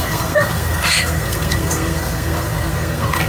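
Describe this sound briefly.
A steady low hum, with a few light clicks and taps as onion slices are dropped by hand onto raw crabs in a pan.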